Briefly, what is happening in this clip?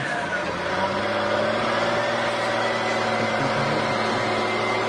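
John Deere tractor's diesel engine running hard as it hauls a loaded trailer through deep mud, steady.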